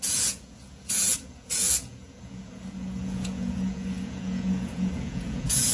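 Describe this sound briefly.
Aerosol spray paint can hissing in short bursts onto cast-iron hex dumbbells.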